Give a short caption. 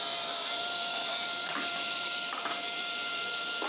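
Table saw running at full speed with a steady whine over a hiss, and a few light knocks of a plywood board being handled on the saw table.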